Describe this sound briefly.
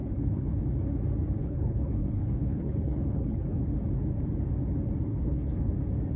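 Cabin noise of an Airbus A321neo taxiing, heard from a window seat: a steady low rumble with the engines' hum at taxi power and no spool-up.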